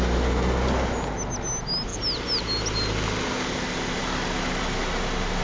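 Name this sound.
car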